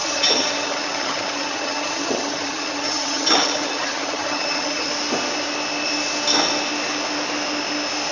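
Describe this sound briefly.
2010 Marchesini MA 50 continuous-motion horizontal cartoner running.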